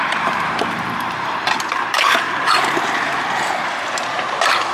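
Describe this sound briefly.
Stunt scooter rolling on concrete skate park ramps, with irregular sharp clacks of the deck and wheels knocking and landing on the concrete, over a steady murmur of voices.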